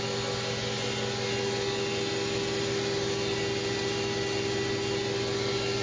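Fadal VMC2016L CNC mill's spindle running steadily at 10,000 RPM, a steady whine over an even hiss of machinery.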